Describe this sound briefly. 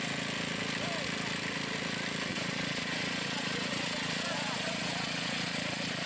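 Site machinery engine running steadily during a concrete slab pour, with workers' voices calling out over it.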